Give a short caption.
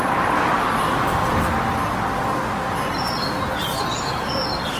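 Birds chirping.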